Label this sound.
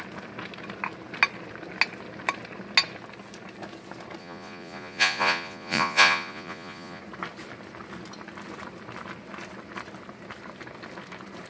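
cooking pot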